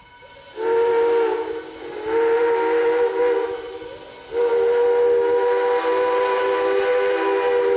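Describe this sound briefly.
Pennsylvania Railroad #643's steam whistle blowing a chord of several notes with a hiss of steam.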